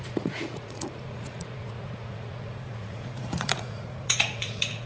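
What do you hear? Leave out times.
Handling noise: scattered light clicks and knocks as a phone camera is moved about and propped against a portable jump starter, over a steady low hum.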